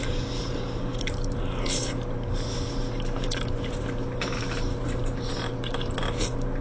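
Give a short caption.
Close-up chewing and biting of stuffed cabbage in sauce.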